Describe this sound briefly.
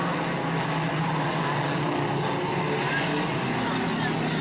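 A pack of small four-cylinder Hornet-class compact cars racing on a dirt oval, several engines running hard at once in a steady, layered drone whose pitches rise and fall as the cars lift and accelerate through the turns.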